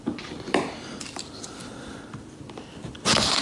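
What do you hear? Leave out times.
Plastic shrink-wrap on a cardboard hobby box being slit open and handled: a couple of faint taps.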